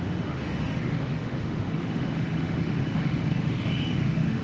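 A steady low mechanical hum, with a brief faint high tone about four seconds in.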